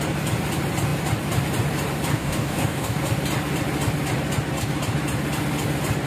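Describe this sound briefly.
Bandsaw sawmill machinery running steadily with no load while no cut is being made, a constant engine-like hum with a fast, even beat.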